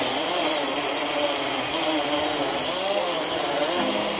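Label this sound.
blender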